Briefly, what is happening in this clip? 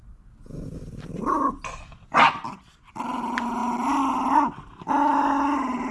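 Shiba Inu vocalizing in long, drawn-out grumbling calls.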